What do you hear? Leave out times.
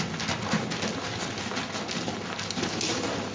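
A horse trotting on a lunge line, its hooves thudding and clicking on the soft arena footing.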